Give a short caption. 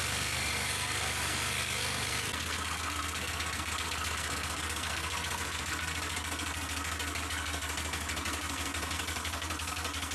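6-inch scale Samson traction engine running steadily along a road, a rapid even mechanical beat.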